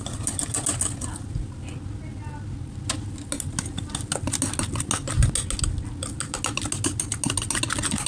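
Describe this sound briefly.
Baking paper crinkling and crackling in a baking pan.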